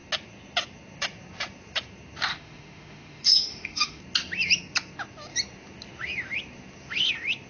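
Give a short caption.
A king budgie (exhibition budgerigar) chattering. It starts with sparse single clicks.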